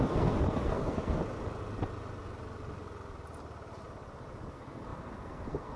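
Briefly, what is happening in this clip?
Wind buffeting the microphone of a rider on a Yamaha XMAX 125cc scooter moving at speed, with the scooter's engine underneath.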